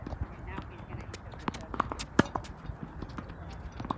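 Tennis balls being struck by rackets and bouncing on a hard court during a short-range rally: a string of sharp pops and knocks at uneven intervals, the loudest a little under two and a half seconds in.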